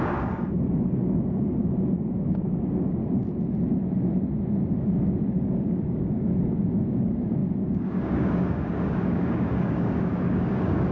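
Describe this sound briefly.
Steady roar of airflow and engine noise inside an Airbus A330-900neo passenger cabin.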